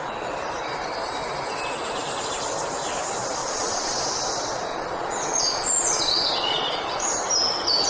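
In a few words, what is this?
bird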